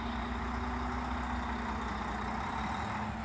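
Volvo VNL 780's diesel engine idling steadily, running again after its fuel system was primed by hand to get past a low fuel feed pressure no-start.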